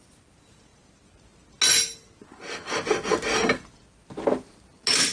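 Metal tailstock footplate and hand tools being handled and set down on a steel workbench and mini lathe bed. There is a sharp metallic clack about one and a half seconds in, then about a second of rubbing and scraping, a light knock, and another sharp clack near the end.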